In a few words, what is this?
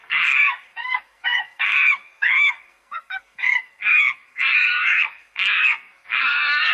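chimpanzee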